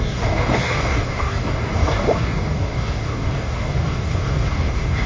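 Steady low wind rumble on the microphone from a strong breeze across open water, with one sharp click just after the start and a few faint scattered ticks.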